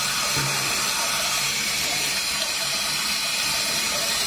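Deca close-coupled toilet cistern refilling: water hissing steadily through the fill valve into the tank.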